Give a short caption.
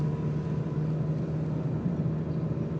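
Car engine and road noise heard from inside the cabin while driving at a steady speed: a steady low hum.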